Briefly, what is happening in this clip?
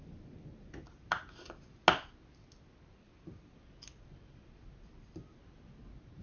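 Small screwdriver working the screws of a rusty metal toy Colt 1911 pistol as it is taken apart: faint scattered clicks and metal taps.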